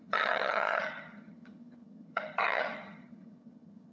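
Adhesive tape pulled off in two quick rasping strips, each well under a second, the second starting with a sharp click, as it is used to lift loose scales from a snakeskin bow backing.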